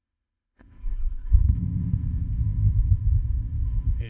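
Steady low rumble inside a parked car's cabin: the engine idling with the heater fan on full blast. It cuts in suddenly about a second in and grows louder half a second later.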